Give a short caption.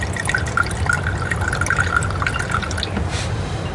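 Alcohol fuel trickling in a thin stream from a squeeze bottle's spout into an aluminium soda-can stove.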